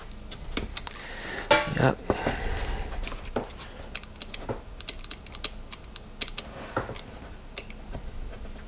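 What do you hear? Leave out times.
Utility knife blade lightly scoring and scraping the outer jacket of a 12-gauge three-wire extension cord as the cord is bent and handled, giving irregular scrapes and small clicks, louder in a few stretches.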